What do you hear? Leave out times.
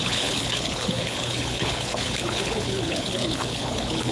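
Bindaetteok (Korean mung bean and pork pancakes) sizzling steadily in shallow oil on a flat griddle pan. Metal spatulas click and scrape against the pan now and then.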